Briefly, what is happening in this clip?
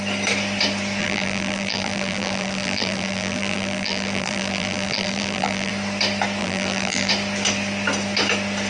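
Irregular light metallic clicks.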